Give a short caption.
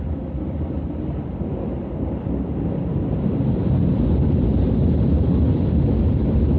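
A WashTec SoftCare 2 Pro gantry car wash working over the car, heard from inside the cabin.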